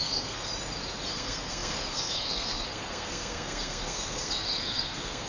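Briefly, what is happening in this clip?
Birds chirping in the background: many short, high chirps and twitters over a faint steady hiss.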